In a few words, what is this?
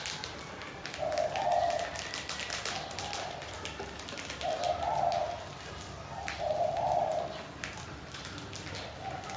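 dove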